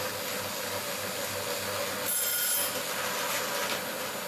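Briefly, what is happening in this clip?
Electric hand mixer running steadily, its beaters whirring through thick pandan cake batter in a stainless steel bowl, with a steady whine.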